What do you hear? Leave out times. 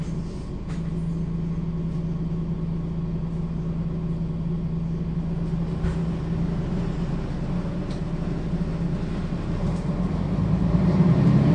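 Mercedes-Benz O 530 G Citaro articulated bus heard on board: its diesel engine and Voith automatic gearbox run with a steady low hum.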